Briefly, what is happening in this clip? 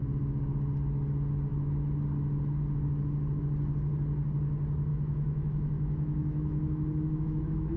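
Cabin sound of a Boeing 737 MAX 8 beside its CFM LEAP-1B engine on the takeoff roll: loud, steady jet engine noise and rumble.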